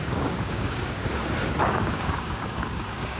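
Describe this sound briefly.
Wind buffeting the microphone over the steady rush of a boat running at speed through the sea, its engine and the water along the hull blending into one low noise.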